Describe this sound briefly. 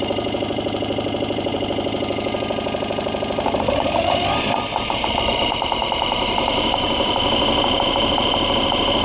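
Greenmaster GMD82-05-1B 1.5 hp treadmill DC motor running on the bench from a rectifier and speed control.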